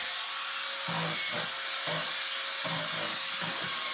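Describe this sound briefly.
Ryobi electric belt sander running steadily at full speed with a constant whine, its used sanding belt rubbing unevenly against the dresser's painted wood as it sands through the paint to distress it.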